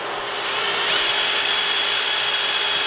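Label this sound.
cordless drill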